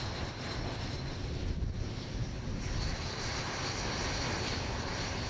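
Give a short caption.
BAE Hawk Mk.51A jet trainers' Rolls-Royce Turbomeca Adour turbofans running as the jets move on the ground, a steady jet noise with a high whine.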